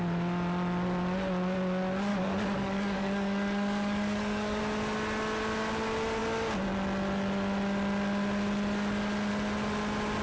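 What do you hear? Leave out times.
Ligier NP01 prototype race car's engine heard from inside the cockpit, running hard at near-steady revs.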